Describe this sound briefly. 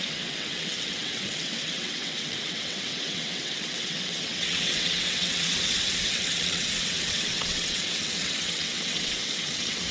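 Stingray pieces frying in butter in a small pan on a portable gas camping stove, sizzling steadily.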